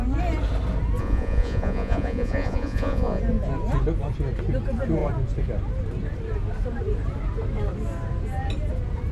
At the Pavillion Cafe, Victoria Park, London. UK - Pav Caff
The general ambient sitting outside the cafe looking out over the lake. There is much digging around in the freezer for ice cubes, voices and distant traffic.
MixPre 3 with 2 x Beyer Lavaliers.